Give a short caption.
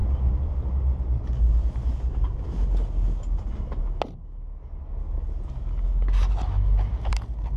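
Steady low rumble of wind and the moving chair heard from inside the closed bubble of a Doppelmayr detachable chairlift.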